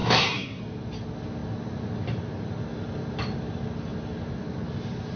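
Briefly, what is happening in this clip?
Metal spoon and spatula knocking and scraping on an iron tawa while a stuffed kulcha cooks.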